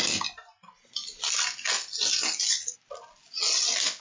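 Plastic shrink wrap being torn and crinkled off a trading-card hobby box, in several rustling bursts.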